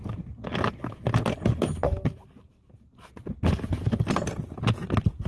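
Plastic ammo cans being handled: a run of clicks and knocks as a lid latch is snapped and cans shift against each other, a short pause about halfway, then more clicking that ends in a sharp snap near the end.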